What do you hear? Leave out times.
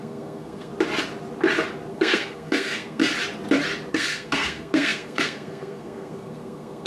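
White plastic spoon tapping and scraping against a plastic mixing bowl as cooked elbow macaroni is scooped out into a larger bowl.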